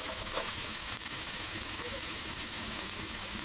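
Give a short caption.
Chopped onions sizzling in hot oil in a metal kadai: a steady, hissing fry.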